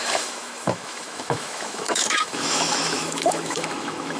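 Scattered light clicks and knocks of fishing gear being handled in a small boat, with a louder quick cluster of clicks about two seconds in. A faint steady low hum comes in about halfway through.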